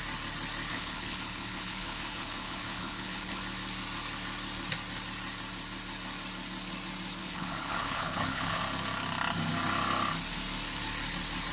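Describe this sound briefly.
A few knocks and clicks of handling on the bench.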